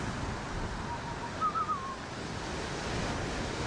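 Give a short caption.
Ocean surf breaking and washing up the beach: a steady rush of water noise.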